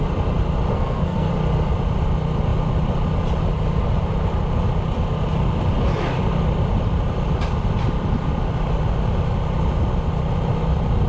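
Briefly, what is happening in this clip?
Single-cylinder 97cc motorbike engine running at a steady cruise while riding, a constant drone over a low rumble.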